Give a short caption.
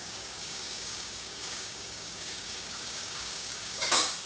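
Three sharp kitchen knocks from items being handled and set down at the counter.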